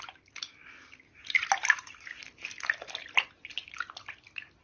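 Hands swishing and rubbing a piece of cross-stitch canvas in a basin of soapy water, making irregular small splashes and drips while the marker lines are washed out of it.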